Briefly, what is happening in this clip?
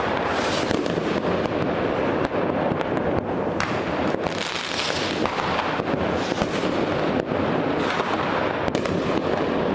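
Many fireworks and firecrackers going off at once across a neighbourhood: a dense, unbroken crackle of bangs and pops.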